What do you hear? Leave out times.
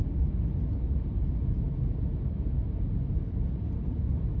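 Steady low rumble of a car driving on the road: tyre and engine noise, even throughout with nothing standing out.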